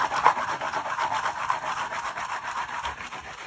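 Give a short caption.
Mini handheld vacuum cleaner running while its nozzle is rubbed quickly back and forth over carpet.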